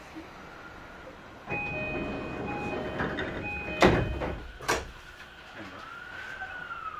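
Door-closing chime of a JR E235-1000 series electric train, a repeating beeping chime of a few steady tones, starting about two seconds in. The sliding doors then shut with a loud thud, followed about a second later by a smaller knock.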